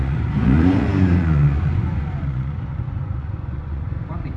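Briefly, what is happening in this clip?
Honda CM125 Custom's air-cooled parallel-twin engine.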